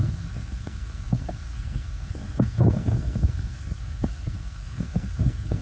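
Ginger cat purring, a low rhythmic throb, content while it is scratched under the chin. Two soft knocks come close together about two and a half seconds in.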